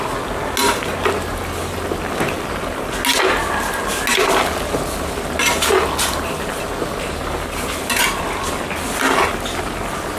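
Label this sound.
ladle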